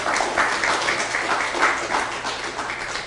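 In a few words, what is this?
applause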